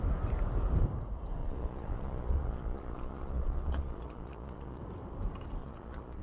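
Strong wind buffeting the microphone in a steady rumble, with a few light clicks and knocks.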